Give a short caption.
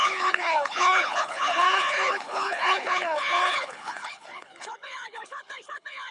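Spectators' voices shouting and calling out.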